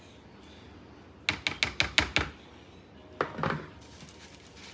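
A kitchen spatula knocking sharply against a dish about six times in quick succession, as filling is tapped off it, then one shorter clatter about two seconds later.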